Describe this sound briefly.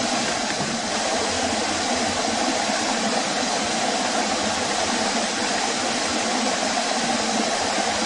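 Steady rushing of a small stream, an even hiss without breaks or distinct events.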